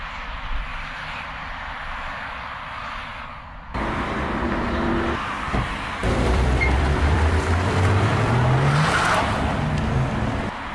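Hyundai Tucson SUV accelerating hard away, its engine note rising steadily, with a rush of tyre noise near the end as it spins off.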